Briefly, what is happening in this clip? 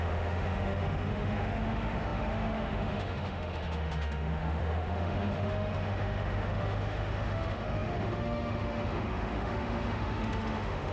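UAZ off-road vehicle's engine running steadily under load while it winches itself through deep snow, with a steady whine over the engine note that wavers slightly in pitch.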